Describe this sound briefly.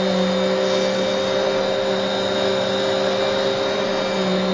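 Hoover UH75100 High Performance Swivel bagless upright vacuum switched on and running steadily at full power over carpet.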